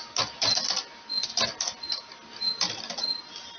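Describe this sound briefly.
Computer keyboard typing and mouse clicks in short irregular bursts, as values are entered into form fields.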